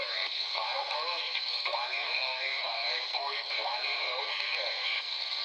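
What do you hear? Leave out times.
Railroad radio voice traffic heard through a scanner speaker, thin and band-limited.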